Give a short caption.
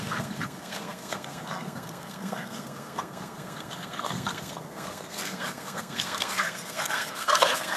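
Two dogs play fighting, an Alapaha Blue Blood Bulldog and a blue Staffordshire bull terrier: panting.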